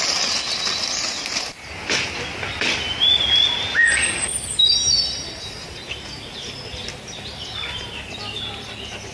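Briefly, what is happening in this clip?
Birds chirping and whistling, many short calls and rising and falling whistles overlapping.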